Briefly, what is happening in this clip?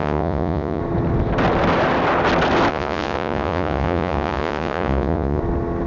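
Outboard motor running steadily at speed, driving an inflatable boat across open water.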